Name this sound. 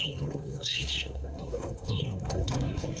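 budgie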